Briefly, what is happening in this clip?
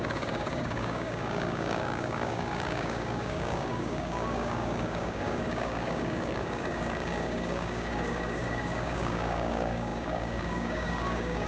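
Mi-17 military transport helicopter hovering low overhead: a loud, steady chop of the main rotor with a constant high turbine whine over it.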